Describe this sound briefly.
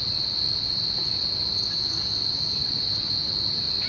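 Steady, high-pitched insect drone holding one unbroken tone.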